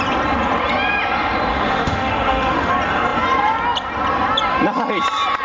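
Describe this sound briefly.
Volleyball game sound in a large, echoing hall: many overlapping voices of players and spectators, with sharp smacks of the ball being hit and scattered high squeals, typical of sneakers on the court.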